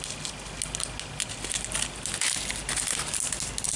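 Small plastic bags of diamond-painting resin drills crinkling as they are handled: a run of sharp crackles, sparse at first and busier from about a second in.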